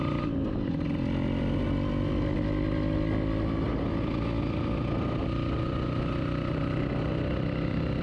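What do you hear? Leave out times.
HD3 cafe racer's motorcycle engine pulling through the gears while riding.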